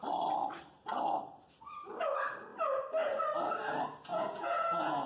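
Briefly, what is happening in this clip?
Two Pit Monster puppies whining and yelping while they play, in a quick string of short calls that slide up and down in pitch.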